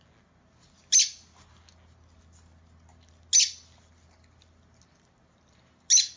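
Lovebird giving three short, high-pitched chirps, each about two and a half seconds apart.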